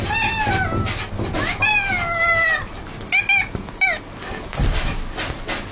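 Domestic cats meowing to be fed: two longer meows that fall in pitch, then two short, sharp meows about three seconds in. A few clicks and a low thump follow.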